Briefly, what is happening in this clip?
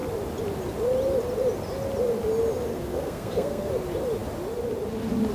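Pigeons cooing in repeated soft phrases.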